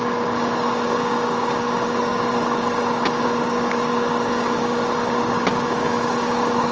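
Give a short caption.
Steady hum with a faint hiss, broken now and then by a few faint clicks.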